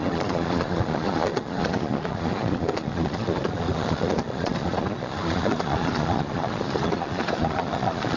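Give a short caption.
15-inch gauge miniature railway train running along the line, heard from on board: a steady rumble and rattle of wheels on rails, with occasional faint clicks.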